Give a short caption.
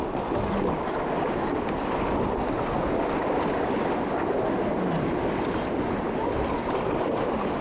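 Choppy ocean water sloshing and splashing around a plastic sit-on-top kayak as it is paddled, with wind buffeting the microphone.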